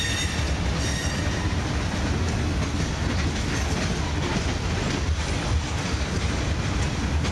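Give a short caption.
Freight train of covered hopper cars rolling past, its wheels rumbling steadily on the rails.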